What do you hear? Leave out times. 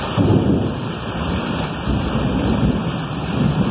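Heavy thunderstorm rain pouring steadily.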